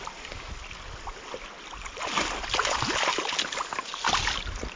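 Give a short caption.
River water flowing and splashing, in irregular louder rushes.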